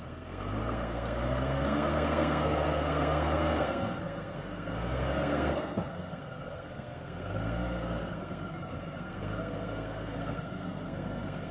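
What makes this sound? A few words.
backhoe loader engine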